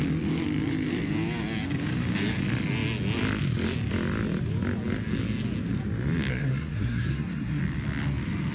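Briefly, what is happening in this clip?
Motocross bikes racing along a dirt track, their engines revving up and dropping back again and again as the riders work the throttle and gears, with more than one bike running at once.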